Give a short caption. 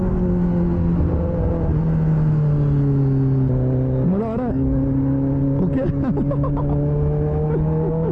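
Kawasaki ZX-10R inline-four with an aftermarket SC-Project exhaust, running under way.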